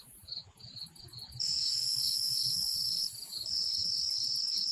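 Insects in the grass: a high chirp repeating about three times a second. About one and a half seconds in, a louder steady high buzz joins it, breaks off for a moment past three seconds, then resumes.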